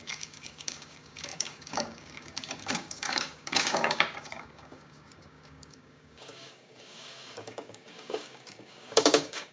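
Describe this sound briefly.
Irregular clicks, taps and scrapes of metal parts and hand tools being handled as a small refrigerator and its compressor are taken apart by hand.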